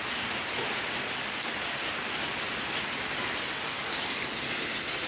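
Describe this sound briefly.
Steady rain falling, a soft even hiss.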